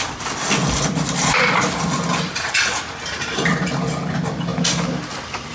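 A crowd of cats eating from bowls on a tile floor: soft chewing and lapping with scattered small clicks of food bowls, and one sharp clink about one and a half seconds in.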